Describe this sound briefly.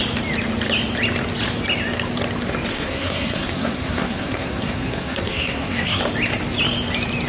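Bubbler fountain in a ceramic birdbath splashing and trickling steadily, with a steady low hum underneath. A few short bird chirps come through now and then.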